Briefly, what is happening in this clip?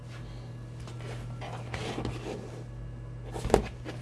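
Two plastic-bodied smartphones, a Lenovo A820 and P780, being handled.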